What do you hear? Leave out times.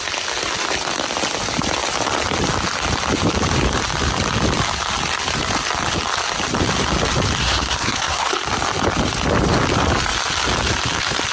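Heavy rain falling steadily: a dense hiss of drops with uneven low rumbling underneath.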